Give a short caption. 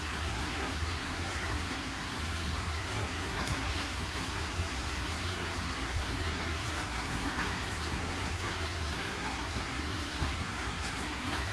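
Heavy rain hitting a moving car's windshield and roof, heard from inside the cabin as a steady hiss with scattered drop ticks over a constant low rumble.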